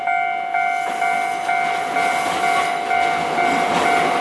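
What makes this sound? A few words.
level crossing bell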